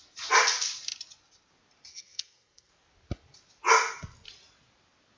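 A dog barking, two barks about three seconds apart.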